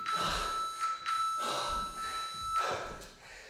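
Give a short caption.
A man breathing hard and fast in heavy, hissy gasps, out of breath just after an all-out interval.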